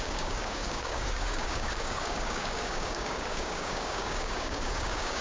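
Small mountain stream running over rocks: a steady rush of flowing water.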